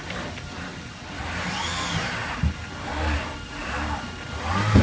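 Mitsubishi RV-12SL six-axis industrial robot arm running through a motion cycle, its servo drives whirring unevenly, with a tone that rises and falls about one and a half seconds in and a louder low knock near the end.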